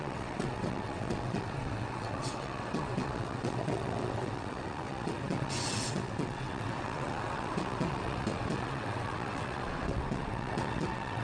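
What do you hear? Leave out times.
Double-headed CRH3C high-speed train, two coupled Siemens Velaro-based sets, rolling slowly out of a station: a steady rumble of wheels with many irregular clicks and clacks from the rails.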